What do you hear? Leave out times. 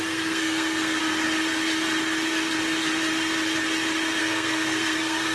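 Electric countertop blender running, blending chopped potato and aloe vera gel into a juice.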